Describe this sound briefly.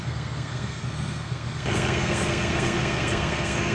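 Komatsu PC160LC excavator's diesel engine running steadily.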